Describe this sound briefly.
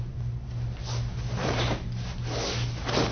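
Movement sounds of a karate kata performed solo.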